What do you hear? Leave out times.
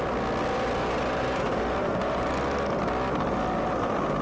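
A pack of vintage Lambretta scooters' two-stroke engines running together while riding, heard from one of the scooters: a steady, loud buzz of several engines at slightly different, wavering pitches. Wind rumbles on the microphone.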